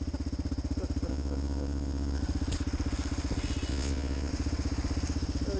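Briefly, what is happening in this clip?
Motorcycle engine idling steadily while the bike stands still.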